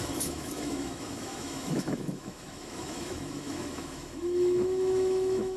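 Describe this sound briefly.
Car cabin noise while driving slowly.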